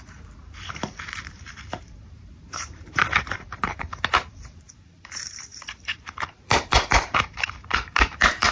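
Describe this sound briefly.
Hands opening plastic surprise-egg capsules and their wrapper packaging: sharp plastic clicks mixed with tearing and crinkling, in irregular bursts with short pauses.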